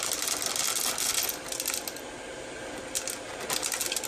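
Roasted coffee beans poured from a paper bag, clattering into a clear container on a scale. A quick run of clicks lasts about the first second and a half, then a few stray beans drop in near the end.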